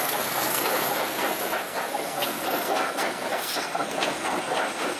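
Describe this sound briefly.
A Class 20 diesel locomotive.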